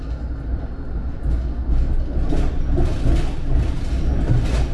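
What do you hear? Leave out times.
Vario LF2+ tram running on its rails: a steady low rumble with repeated clicks of the wheels over the track.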